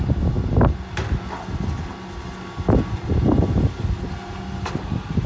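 Bin lorry's Terberg OmniDEL rear bin lift tipping a wheelie bin, over the steady hum of the truck's engine and hydraulics, with irregular knocks and clatters as the bin is shaken and rubbish drops into the hopper.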